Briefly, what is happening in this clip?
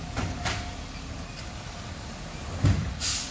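Diesel engine of a Labrie recycling truck running as it creeps along, with repeated metallic clanks and knocks.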